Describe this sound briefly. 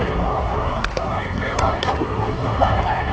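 Players' voices calling across an outdoor softball field over a low rumble.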